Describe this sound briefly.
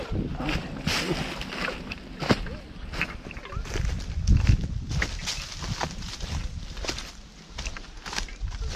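Footsteps crunching and rustling through thick dry fallen leaves on a steep slope, with many irregular crackles.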